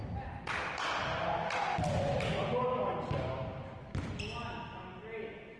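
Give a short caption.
A volleyball being struck again and again during a rally: several sharp smacks, each ringing out with a long echo in a large gymnasium. Players shout between the hits.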